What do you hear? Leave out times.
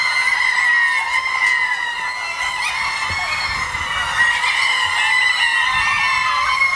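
A large flock of hens clucking and calling without pause, many voices overlapping, with louder rising-and-falling calls standing out now and then.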